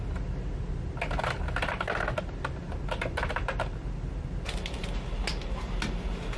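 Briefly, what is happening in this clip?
Typing on a computer keyboard with round, typewriter-style keycaps.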